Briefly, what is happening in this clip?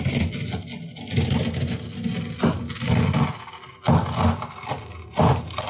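Old adhesive seam tape being peeled slowly down off a vinyl-covered wall panel seam: an irregular crackling tear as the adhesive lets go, with the rustle of the loose tape strip being handled.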